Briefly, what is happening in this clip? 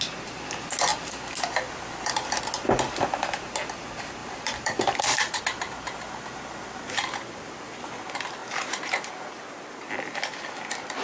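Irregular plastic clicks, knocks and rattles as a rebuilt Dyson V10 battery cell pack is pushed and fitted by hand into its plastic battery case.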